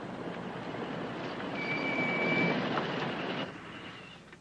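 A vehicle passing by: a rumbling noise that builds and then fades, with a brief high squeal about two seconds in.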